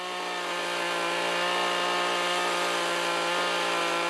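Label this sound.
chainsaw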